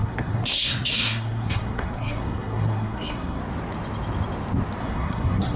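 Galahs screeching: two loud, harsh calls about half a second in, followed by a few shorter, softer chirps. A faint low hum sits underneath for the first half.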